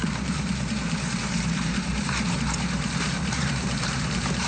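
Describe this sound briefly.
Diesel engine of a transit mixer truck running steadily, a continuous low drone that keeps the drum turning during a concrete pour, with a few light clicks over it.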